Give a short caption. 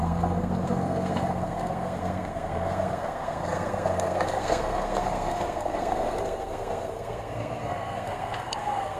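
Off-road SUV engine pulling under load as the vehicle crawls over a log.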